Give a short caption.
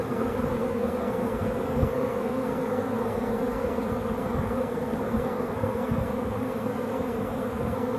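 Honeybee swarm in flight: the steady, dense hum of many bees filling the air while the swarm is still gathering to cluster.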